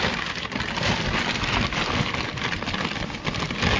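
Crumpled paper crinkling and rustling continuously as hands spread it and tuck it around a car's front suspension upright.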